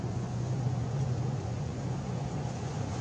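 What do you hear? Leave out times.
Steady low hum of an engine running, rising and easing slightly in strength, over a constant background hiss.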